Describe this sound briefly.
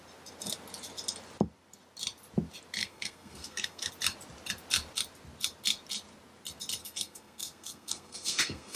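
Deba knife cutting along a cutlassfish's dorsal fin on a wooden chopping board, the blade crunching through the small bones attached to the fin in an irregular run of short clicks.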